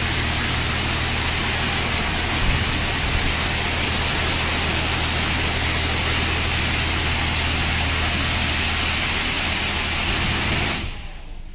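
Touchless laser car wash spraying high-pressure water over a car: a steady loud hiss of spray with a low machine hum underneath, both cutting off about ten and a half seconds in as the spraying stops.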